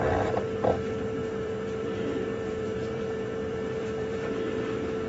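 Steady electrical hum at a single pitch, with two faint brief rustling noises about half a second and half a second in.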